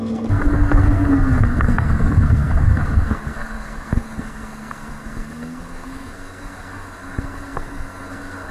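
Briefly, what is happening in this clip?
Sea-Doo 3D jet ski's two-stroke engine running at speed, heard close up from on board with wind rushing over the microphone.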